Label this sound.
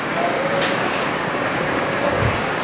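ambience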